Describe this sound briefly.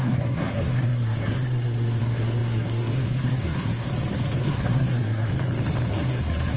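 Single-cylinder engine of a Husqvarna Svartpilen 250 motorcycle running steadily under way.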